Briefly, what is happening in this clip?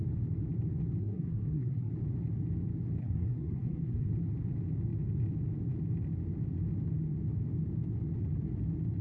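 Jet airliner cabin noise during the climb after takeoff: a steady, loud rumble of the engines and rushing air heard inside the cabin, with a faint steady high whine above it.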